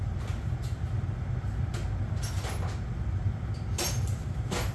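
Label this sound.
rumble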